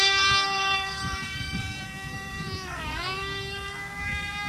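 Cox .020 Pee Wee two-stroke glow engine of a free-flight model running in flight, a thin, steady, high buzz. Its pitch dips briefly about two and a half seconds in and then comes back up.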